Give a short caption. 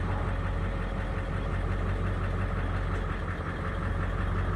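Vehicle engine idling steadily, a constant low hum.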